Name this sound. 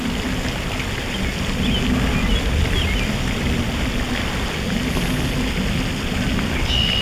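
wind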